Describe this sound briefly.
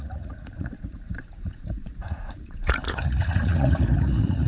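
Scuba diver breathing through a regulator underwater: a hiss on each breath in.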